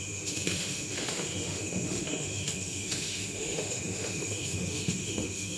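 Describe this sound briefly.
Dyed gym chalk blocks, not fully dried, being squeezed and crumbled in bare hands: soft crunching with many small scattered crackles as the chalk breaks into powder.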